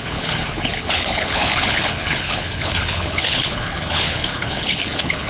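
Electric wheel motors of a home-built remote-control four-wheel-drive lawn mower chassis running with a low hum as it drives over dry grass and leaf litter, with scattered small crackles of leaves and twigs under the tyres.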